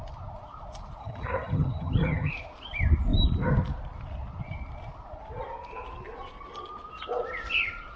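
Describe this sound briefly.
An emergency-vehicle siren wailing.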